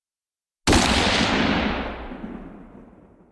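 A single loud gunshot-like blast that starts suddenly about half a second in and dies away over about three seconds, its high end fading first.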